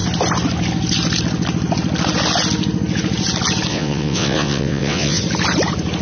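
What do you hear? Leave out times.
Two-wheel hand tractor's single-cylinder diesel engine running steadily with a fast, even putter, with scattered splashes in the flooded, muddy paddy.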